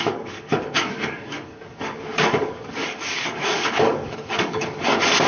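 Parts of a rabbit cage being handled and fitted together: scraping and rubbing with a series of sharp knocks, the loudest about five seconds in.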